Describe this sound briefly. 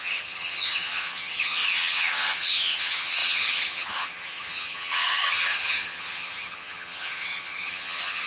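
A flock of parrots calling: many overlapping harsh squawks and short curved screeches.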